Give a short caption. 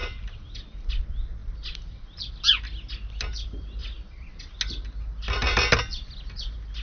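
Great spotted woodpecker pecking at a bird feeder in bursts of rapid hard taps, several times, with short high bird chirps in between.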